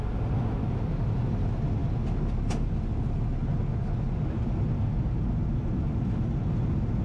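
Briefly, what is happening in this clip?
Cessna 170B's six-cylinder Continental engine idling as the plane taxis on a gravel runway, heard from inside the cockpit as a steady low rumble.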